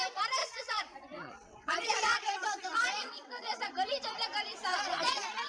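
Several young women talking over one another in raised, agitated voices, with a brief lull about half a second in.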